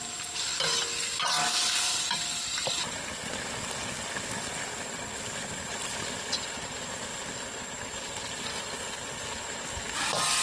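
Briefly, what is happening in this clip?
Food sizzling in a steel wok while it is stir-fried with a metal ladle, the ladle scraping and clanking against the wok. The clanks come in clusters, some of them ringing, over a steady frying hiss.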